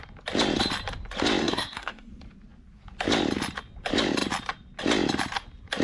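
Parkside PBKS 53 A2 chainsaw being pull-started with the choke closed: about seven sharp pulls of the recoil starter cord, the 53 cc two-stroke engine turning over with each pull, with a pause of about a second after the third. The engine does not fire, which the owner later puts down to an idle set probably a bit too low.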